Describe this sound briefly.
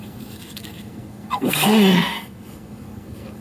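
A weightlifter breathing hard through a set of seated machine rows.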